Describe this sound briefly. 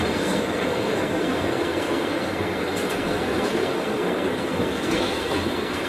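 Roslagsbanan narrow-gauge electric commuter train running, heard from inside the carriage: a steady rolling rumble of wheels on rail with a few light clicks scattered through it.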